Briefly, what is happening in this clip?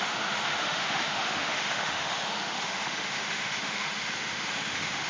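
Muddy water gushing steadily from the lay-flat discharge hose of a pump draining a pond, with the pump's engine running steadily underneath.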